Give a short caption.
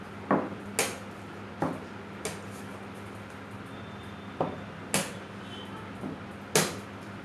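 Chess pieces being set down on the board and chess clock buttons being pressed during a blitz game.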